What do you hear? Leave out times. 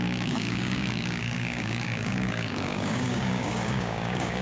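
Sidecar motocross outfits' engines revving hard and dropping back as they ride the track, the pitch rising and falling again and again.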